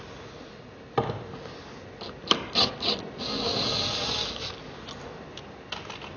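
Bosch cordless drill running for about a second on a screw in a bronze gudgeon, with clicks and knocks of the fitting and drill being handled before and after.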